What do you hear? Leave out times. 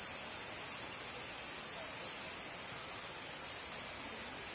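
Steady high-pitched chorus of forest insects, a constant buzz that holds one pitch.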